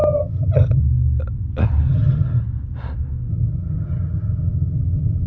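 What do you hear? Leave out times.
A man's wordless cries of frustration at a lost bass: five short pitched shouts in quick succession, the longer ones held at one pitch.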